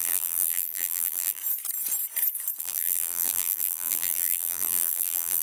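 Hurried footsteps on pavement with clothing and gear rubbing and knocking against a chest-worn police body camera, over a steady hiss.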